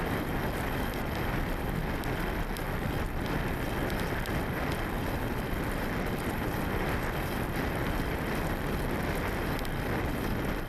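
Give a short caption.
Steady wind rush on the microphone of a camera riding on a moving road bike, mixed with the bike's tyres rolling on tarmac.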